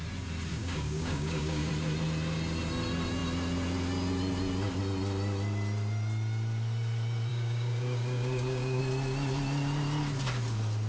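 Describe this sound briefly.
Subaru rally car's engine heard from inside the stripped cabin, pulling slowly up through the revs under light load.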